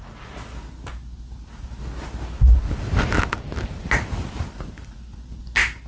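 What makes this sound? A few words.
movement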